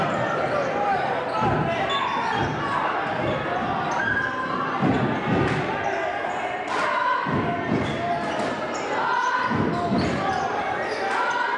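A basketball being dribbled on a hardwood gym floor, a series of sharp bounces echoing in the large hall, over the voices of spectators.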